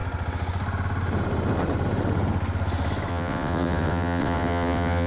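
Bajaj Dominar 400's single-cylinder engine running with a steady low pulsing note. Its pitch and loudness rise a little over the last couple of seconds.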